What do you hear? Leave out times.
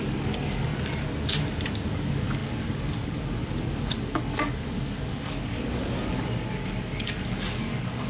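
Eating with bare hands.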